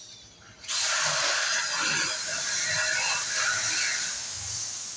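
TIG welding arc hissing, starting suddenly about a second in and slowly fading over the next few seconds. The torch is run without shielding gas because the gas cylinder valve was left closed, and the metal burns through.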